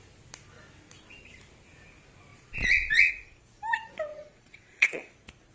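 Indian ringneck parakeet vocalizing: a loud squawk with a low thump at its start, about two and a half seconds in, then a few shorter notes, including two falling whistled ones, and another sharp call near the end.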